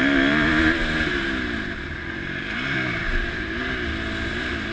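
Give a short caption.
KTM SX-F 350 single-cylinder four-stroke motocross engine racing, its revs rising and falling over and over as the throttle is worked through the gears, with wind hiss and scattered short low thuds.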